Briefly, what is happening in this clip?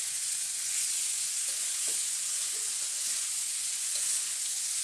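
Stir-fry of shredded young papaya sizzling in a metal pan as a spatula turns it, a steady high hiss with a few light scrapes of the spatula.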